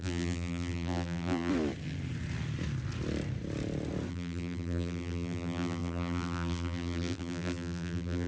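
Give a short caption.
Several motocross bikes racing through a dirt corner one after another. Their engines are revved hard, with notes rising and falling as riders back off and accelerate out of the turn.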